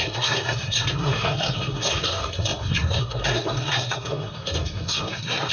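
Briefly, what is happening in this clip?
Water splashing and sloshing in a boat's fish hold as a man reaches in by hand among the live fish, with many small irregular splashes and a low steady hum underneath.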